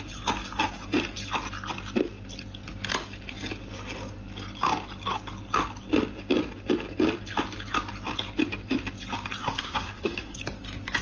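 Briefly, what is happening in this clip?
Hard ice being bitten and chewed close to the microphone.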